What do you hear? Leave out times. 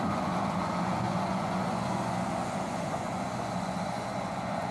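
Liebherr R 926 crawler excavator working: its diesel engine runs steadily under hydraulic load, with a thin whine that comes and goes.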